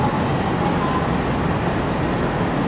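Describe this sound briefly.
Electric commuter train pulling out of a station: a steady rumble of wheels and running gear.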